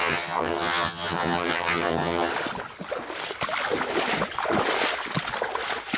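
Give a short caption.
Footsteps crunching and rustling irregularly through leaves and over rocks on a jungle trail, over a steady rush of flowing water.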